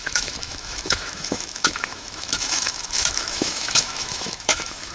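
Steady striking of something hard: seven sharp knocks, about one every three-quarters of a second.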